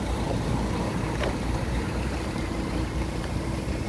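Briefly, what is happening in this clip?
Low outdoor rumble with a distant motor humming steadily.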